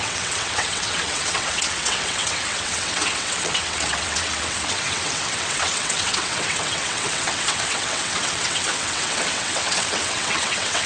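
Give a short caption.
Steady rain falling on palm fronds and foliage, a continuous hiss with many close drops ticking sharply through it.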